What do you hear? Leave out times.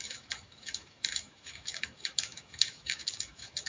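Budgies cracking and husking millet seeds off a hand-held millet spray: a fast, irregular patter of faint small clicks and cracks.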